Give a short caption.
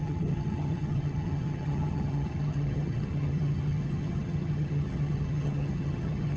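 Cabin noise of a Boeing 787-9 rolling along the runway after touchdown: a steady low rumble with the whine of its Rolls-Royce Trent 1000 engines gliding slowly down in pitch as they spool back.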